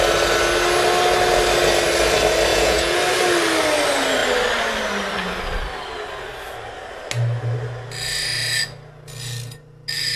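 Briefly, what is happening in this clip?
DeWalt cold-cut chop saw with a carbide blade cutting through 6061 aluminium extrusion.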